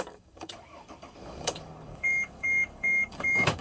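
A Mercedes Sprinter van's dashboard warning chime beeping four times, short and evenly spaced, over the low sound of its engine running, with sharp clicks at the start, in the middle and just before the end.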